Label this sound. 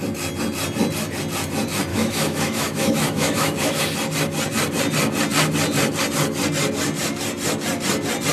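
hand saw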